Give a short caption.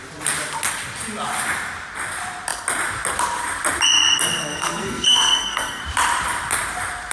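Table tennis rallies: the ball clicks off the rackets and bounces on the table in a quick, uneven series of sharp pings and clacks.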